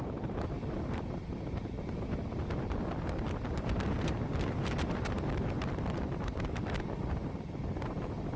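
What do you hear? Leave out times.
A passenger train running along the track, heard from the window of its last coach: a steady low rumble with wind buffeting the microphone.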